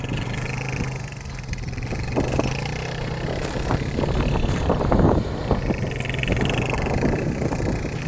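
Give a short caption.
Suzuki LT-Z400 quad's single-cylinder four-stroke engine revving up and down as it is ridden around on loose dirt.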